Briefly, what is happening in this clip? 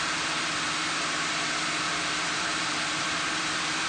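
Sawmill machinery running steadily: a constant, unchanging mechanical drone with a hum and a strong hiss.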